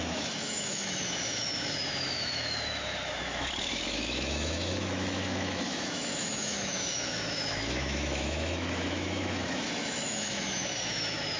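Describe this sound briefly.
Semi-truck tractor's diesel engine revving hard again and again as its drive wheels spin in slick mud without traction. A high whine climbs with each rev and slowly falls away.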